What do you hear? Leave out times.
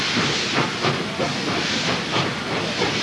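Steam-hauled train passing close by, its wheels clattering over the rail joints in a fast, steady rhythm with a hiss of steam.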